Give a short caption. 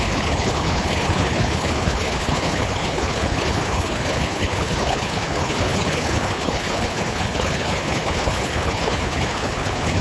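Steady rush of running water.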